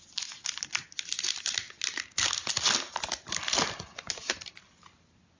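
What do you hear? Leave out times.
Plastic wrapper of a Topps Heritage baseball card pack being torn open and crinkled by hand as the cards are pulled out.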